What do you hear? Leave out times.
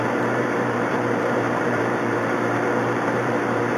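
Metal lathe running at a steady speed, its motor and gear train giving a steady hum with several fixed tones, while it turns a rifle barrel set up for threading.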